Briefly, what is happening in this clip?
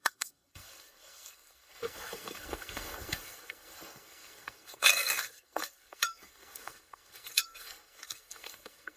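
Small metal hand trowel scraping and clinking against stony soil and pebbles while digging out a hole in an earth wall.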